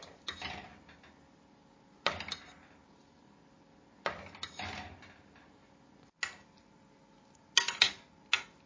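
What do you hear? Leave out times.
Wooden spoon stirring thick béchamel sauce in a metal saucepan, knocking and scraping against the pan in a string of short, irregular knocks.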